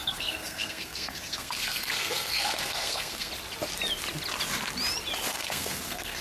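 Small birds chirping over and over, with soft pouring and light knocks as something is tipped from a plastic bucket into a dog's bowl.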